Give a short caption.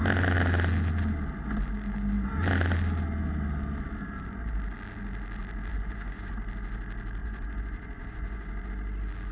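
Kawasaki ER-6F's 650 cc parallel-twin engine on the move, with wind rushing over the camera microphone.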